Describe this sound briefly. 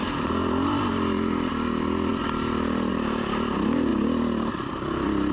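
HM Locusta enduro motorcycle engine running as the bike is ridden over a rough trail, its pitch rising and falling continually with the throttle.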